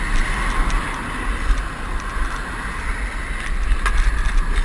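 Wind buffeting the microphone of a moving action camera, over a steady low rumble of travel. A single sharp click about four seconds in.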